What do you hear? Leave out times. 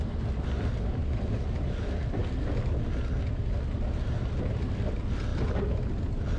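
Steady wind rumble on the microphone of a camera riding along on a mountain bike at race speed, with frequent small knocks and rattles from the bike over rough ground.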